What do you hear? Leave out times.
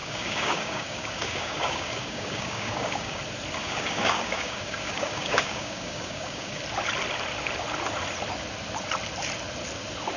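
Kayak paddling on a lake.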